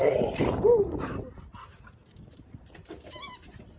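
A dog's short vocal noises, loudest in the first second and a half, made while she holds a red rubber ball in her mouth; a short high squeak follows about three and a half seconds in.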